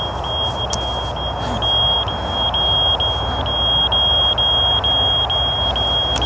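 RC transmitter's low-voltage alarm beeping: one high-pitched tone broken by short gaps about three times a second, the sign of a flat transmitter battery. A low rushing noise runs underneath.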